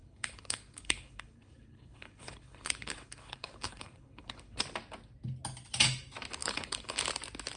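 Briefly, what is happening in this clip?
Crinkly plastic wrapper of a Chupa Chups Belt sour candy strip crackling as it is handled and turned over, in irregular bursts with a few quieter pauses.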